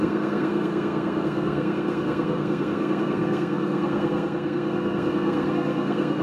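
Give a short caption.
Steady, unbroken drone of a radio-controlled 1:8 scale model vehicle running, its pitch constant throughout.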